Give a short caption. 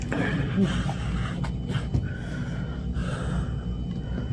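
A person eating fufu by hand: soft mouth and breathing sounds with light rustles and clicks, over a steady low hum.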